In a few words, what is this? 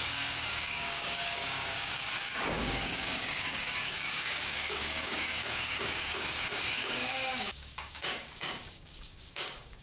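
scraping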